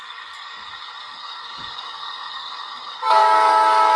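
An MTH Protosound 2 O-scale electric locomotive's onboard sound system sounds one steady horn blast, a chord of several notes, starting about three seconds in and held for under two seconds. Before it, a faint steady hum.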